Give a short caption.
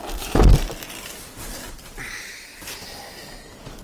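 Sealed card boxes and their cardboard shipping case being handled: a few dull thumps as boxes are lifted and set down.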